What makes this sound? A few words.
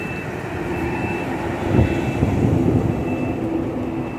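bus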